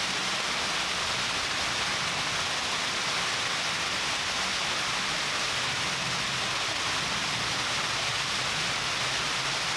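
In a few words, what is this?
waterfall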